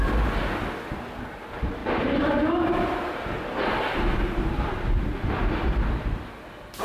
Borbeck - Mitte, Essen, Deutschland - essen, traugott weise school, foyer
In der Traugott Weise Schule einer Förderschule mit dem Schwerpunkt geistige Entwicklung - im Eingangsbereich. Der Klang der Schritte und Stimmen von Lehrern und Kindern.
Inside the Traugott Weise school at the foyer. The sound of voices and steps of pupils and teachers.
Projekt - Stadtklang//: Hörorte - topographic field recordings and social ambiences